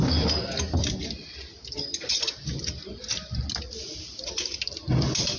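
Scattered metallic clicks and clinks of a wrench and brass pipe fittings being handled while plumbing fittings are tightened, with a couple of brief scraping bursts.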